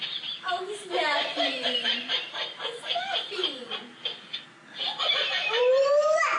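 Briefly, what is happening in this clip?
Plush laughing cow toy giving its recorded laughter, with a toddler's babbling mixed in.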